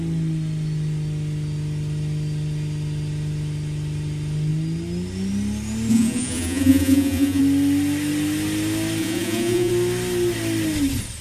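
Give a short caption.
BMW B58 turbocharged 3.0-litre inline-six on an engine dyno at about 42 psi of boost.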